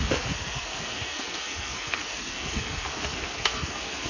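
Beef and vegetables sizzling steadily in a frying pan over a portable gas burner, with a few faint clicks.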